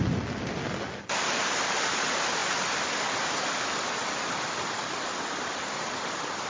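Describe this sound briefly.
Heavy rain falling steadily.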